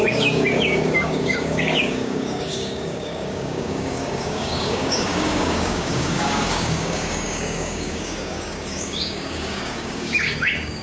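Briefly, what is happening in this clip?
Green leafbird (cucak ijo) calling in several spells of quick high chirps and whistled notes, with pauses between them, over a low background rumble.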